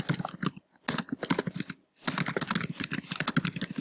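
Typing on a computer keyboard: quick runs of keystrokes with short pauses, the longest about two seconds in.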